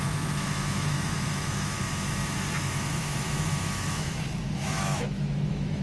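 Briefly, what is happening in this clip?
Juki MO-2400 overlock sewing machine stitching and trimming a fabric edge at high speed.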